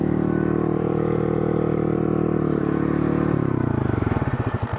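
Pit bike's small single-cylinder engine running at a steady speed, then dropping in pitch about three seconds in as it slows toward idle, its firing breaking into separate putts near the end.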